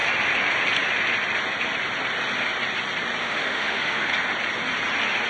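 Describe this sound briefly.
Steady rain falling in an even hiss.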